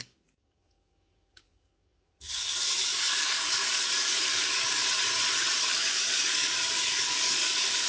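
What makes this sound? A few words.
kitchen sounds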